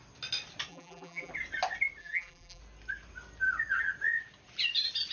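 Small songbird chirping and whistling in short rising and falling notes, with a quicker, denser run of high chirps near the end.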